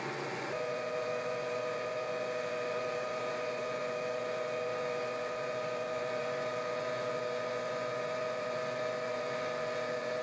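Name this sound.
hovercraft engine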